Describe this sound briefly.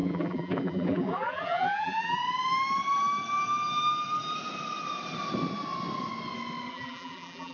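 Fire engine siren wailing: it winds up to a high pitch and slowly coasts down.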